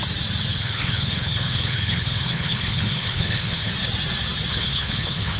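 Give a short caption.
Steady low rumble under a fainter high hiss.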